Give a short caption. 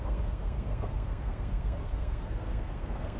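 Vehicle driving slowly on a gravel road, heard from inside: a steady low rumble of engine and tyres, with faint crackles of gravel under the tyres.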